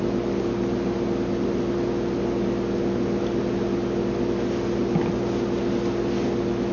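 A steady mechanical hum with a few fixed tones over a light hiss, and one small click about five seconds in.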